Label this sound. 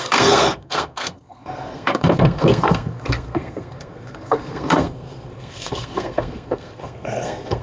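hand tools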